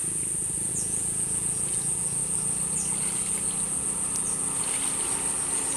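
Steady high-pitched insect drone, with a low steady rumble underneath and a few short falling chirps.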